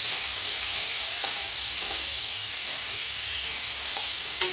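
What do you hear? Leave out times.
Sliced onions sizzling as they fry in hot oil in a kadai, stirred with a wooden spatula that knocks sharply against the pan a few times.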